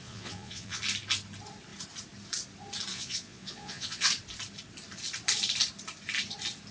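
Thin plastic wrappers crinkling and rustling in irregular bursts as individually wrapped marshmallows are unwrapped by hand.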